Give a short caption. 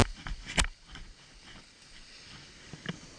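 Ocean surf washing in over the sand around the feet, with a low wind rumble on the microphone.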